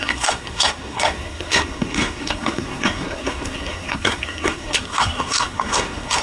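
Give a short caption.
Close-miked chewing and crunching of raw red chillies and shallots: a steady run of crisp crunches and wet mouth clicks.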